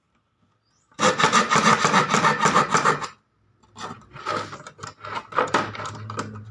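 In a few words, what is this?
coping saw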